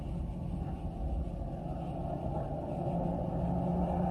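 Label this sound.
vehicle engine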